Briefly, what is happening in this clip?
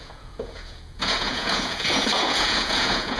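A few faint knocks.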